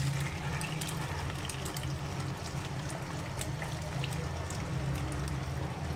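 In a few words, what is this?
frying eggs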